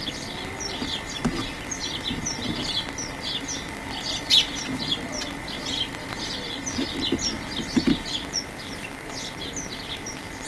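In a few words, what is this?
bird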